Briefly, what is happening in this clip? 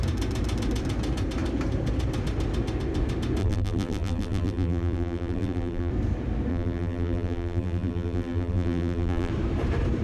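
Tram running at speed on forest track, heard from inside the vehicle: a steady rumble of wheels on rail.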